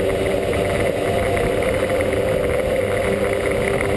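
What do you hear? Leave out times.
Two-stroke Lambretta GP scooter engine with a TS1 kit, running steadily at cruising speed in a road tunnel, with only small rises and falls in pitch.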